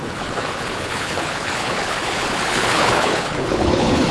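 Ocean surf washing onto a sandy shore, a steady rush of breaking waves that grows a little louder and fuller near the end.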